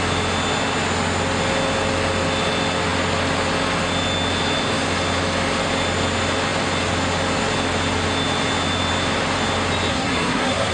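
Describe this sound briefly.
Hot-coiling machine running steadily as it winds a red-hot steel bar into a large coil spring.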